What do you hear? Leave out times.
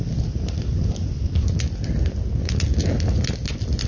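Open wood fire burning in a ground pit, crackling with irregular sharp pops over a steady low rumble.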